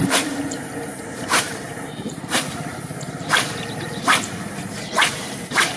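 Spinning rod swishing through the air during casts: a series of about seven short, sharp swishes, roughly a second apart.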